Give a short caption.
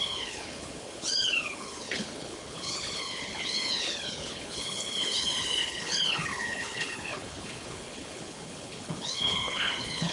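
Cream Scottish fold kitten meowing again and again in short, high-pitched calls that rise and fall in pitch.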